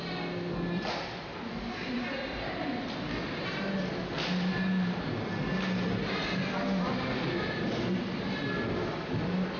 Altstadt, Frankfurt am Main, Deutschland - Frankfurt, Schirn, art hall, video works
Inside the Schirn Kunsthalle during the Yoko Ono exhibition. The sound of two video works that are presented parallel in a small, seperated space of the exhibition. Also to be heard the sound of visitors entering and leaving the space.
soundmap d - topographic field recordings, social ambiences and art places